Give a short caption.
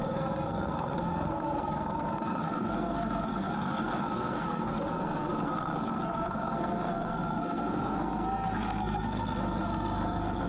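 Go-kart engine running loud and steady, its pitch rising and falling slowly as the kart speeds up and slows.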